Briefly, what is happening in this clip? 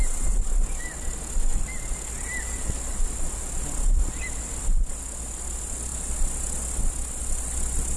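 Field insects chirring steadily in a high-pitched band, over a low wind rumble on the microphone.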